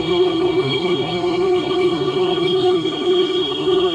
Ave, Queens, NY, USA - Unintentional Horn-Drone Performance
The sound of a car's horn parked nearby. The horn sounded for at least 3 to 4 hours, waking up the surrounding neighborhood.
United States, 26 March 2022, 01:30